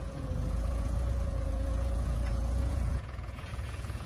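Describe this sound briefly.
Small engine of a homemade mini tractor running steadily with a low drone and a steady whine above it.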